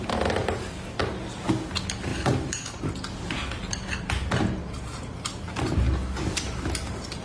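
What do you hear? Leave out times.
Close-up eating sounds: a person chewing stir-fried meat and squid with wet mouth clicks, and chopsticks clicking against a plate, in irregular short clicks over a low steady hum.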